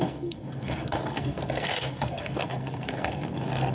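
Small plastic packaging being handled: a dense run of crinkling and clicking as a miniature toy is popped out of its packaging, over a steady low hum.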